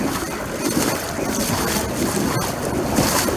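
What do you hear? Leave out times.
Wind buffeting a phone's microphone: a steady rushing noise that swells and fades in gusts.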